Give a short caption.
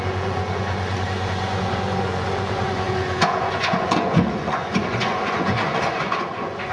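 Heavy diesel engines running steadily, with the loaded bucket of a Komatsu PC750SE-7 excavator being emptied into a Komatsu HD605 dump truck.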